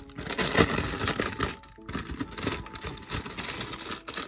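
Clear plastic cellophane packaging crinkling in irregular crackles as a packet of paper tags is handled and drawn out of it by hand.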